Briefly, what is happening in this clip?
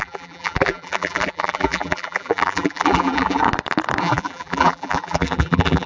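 Heavy rain falling, heard as dense, irregular taps of drops landing on and close around the camera over a steady hiss of rain.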